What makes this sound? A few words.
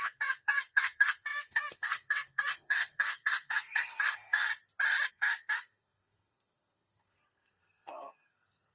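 junglefowl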